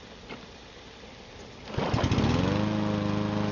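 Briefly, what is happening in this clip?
Water from a garden hose running through a lawn mower deck's washout port.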